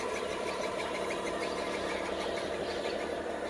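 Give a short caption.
Whine of a radio-controlled truck's electric motor and plastic gearbox as it drives, a continuous high squealing sound whose pitch wavers up and down with throttle and load, over a fine rapid ticking of the gears.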